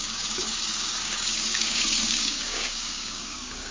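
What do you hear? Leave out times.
Kitchen faucet running into a stainless-steel sink as gloved hands rinse under the stream, with scattered knocks against the sink.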